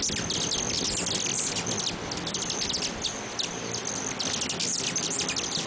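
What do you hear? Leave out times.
A swarm of hummingbirds, rufous hummingbirds among them, chattering around a feeder.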